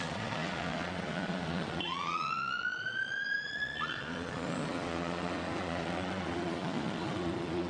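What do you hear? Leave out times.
Fire engines passing one after another on a response: their diesel engines rev up in several separate swells over road noise.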